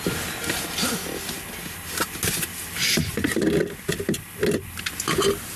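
A dog giving several short, low grumbling 'urrfs' as it gets up, among rustling and knocks.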